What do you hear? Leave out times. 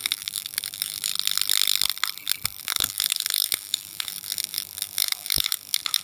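Failing electric light flickering: irregular crackling, sputtering bursts of electrical buzz. They come in dense clusters separated by quieter stretches.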